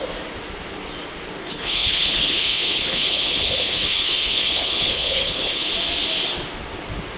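A loud, steady hiss starts about two seconds in and cuts off sharply nearly five seconds later.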